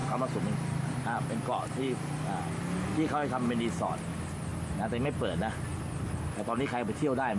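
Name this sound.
engine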